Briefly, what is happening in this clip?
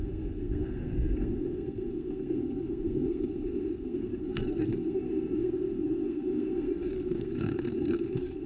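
Muffled, steady rumble of road and wind noise picked up through a bicycle-mounted black-box camera while riding.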